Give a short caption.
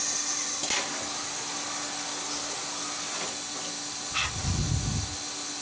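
Solder paste stencil printer running, with a constant hum underneath.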